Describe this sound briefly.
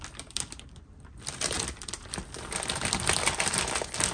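A thin clear plastic bag crinkling and rustling as it is handled, with two brief breaks. Before it, over a steady low hum, a run of short crackles.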